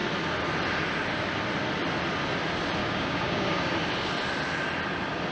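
Jet engines of an Airbus A321 airliner running steadily: a dense, even jet noise with a faint high whine through it.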